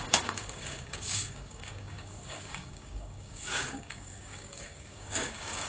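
Low shed room tone with a few faint, scattered knocks and rustles. At the very start the last moment of a calf's call cuts off.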